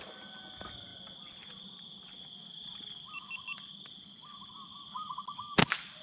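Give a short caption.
Insects buzzing steadily in two shrill high bands, with small birds chirping short phrases in the trees.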